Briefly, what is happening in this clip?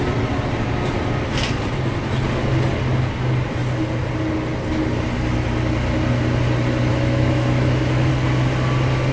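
Mercedes-Benz O405GN² articulated bus engine running under way with a steady note.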